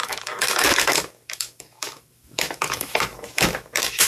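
Scissors snipping through stiff clear plastic toy packaging, with the plastic crackling and clicking in short clusters: about a second in, then again around three and four seconds in.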